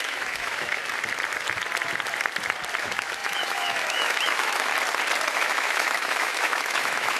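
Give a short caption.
Audience applauding, with voices calling out and cheering over the clapping.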